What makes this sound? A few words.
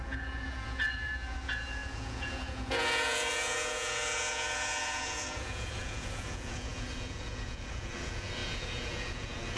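freight train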